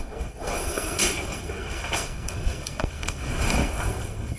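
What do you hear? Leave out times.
Long ratchet on a cylinder head bolt of a Hyundai/Kia 2.4 GDI engine. There are a few light metal clicks and taps.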